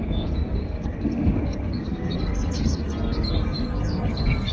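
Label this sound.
songbird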